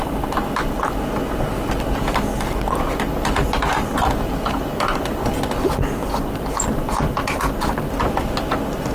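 A screwdriver turning a screw out of the plastic power-supply cover of an Elektronika 302-2M cassette recorder, with fingers handling the plastic: irregular small clicks and scrapes, bunched into short clusters.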